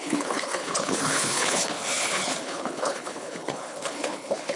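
A child handling and opening a toy's cardboard box packaging: rustling and crinkling with scattered sharp clicks.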